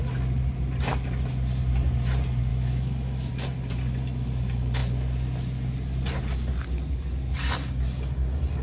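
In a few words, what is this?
engine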